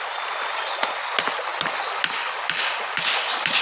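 Hammer striking a steel chisel held on a geode to split it down the middle: a steady run of sharp metal clinks, about two a second, starting about a second in.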